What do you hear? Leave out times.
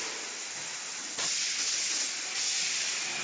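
Automatic edible oil filling machine running.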